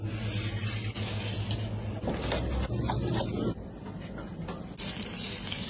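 A large knife crunching through a baked sesame-crusted pastry in a run of crisp cracks, then liquid poured over the cut slices in a hissing stream near the end. A steady low hum runs underneath.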